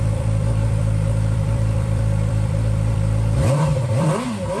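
2012 Yamaha R6's inline-four engine idling steadily, then blipped three times in quick succession from about three and a half seconds in, each rev climbing higher than the last.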